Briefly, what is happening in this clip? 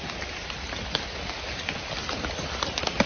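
Light rain pattering: scattered soft ticks of drops at irregular times over a faint steady hiss.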